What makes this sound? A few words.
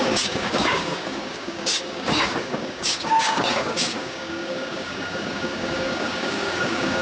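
metal clank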